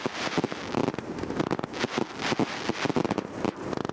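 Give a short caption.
Aerial fireworks display.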